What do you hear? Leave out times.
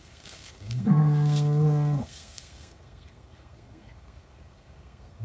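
Red Devon cattle mooing.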